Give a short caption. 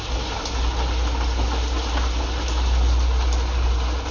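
Light rain falling steadily.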